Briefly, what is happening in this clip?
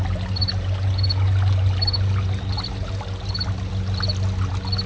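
Water trickling and splashing steadily into a backyard goldfish pond, over a steady low hum.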